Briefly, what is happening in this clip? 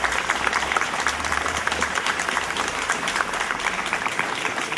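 Crowd applauding: many people clapping densely and steadily.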